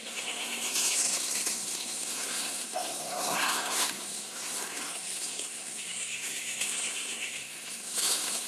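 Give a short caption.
Leaves, vines and weeds rustling and snapping as hands push and search through dense undergrowth, in uneven spells.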